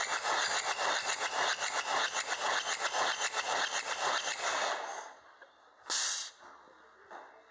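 A 2.2 L 16-valve turbodiesel engine cranked on its starter for a compression test, pulsing evenly about six or seven times a second for some five seconds. A short hiss follows about a second after it stops.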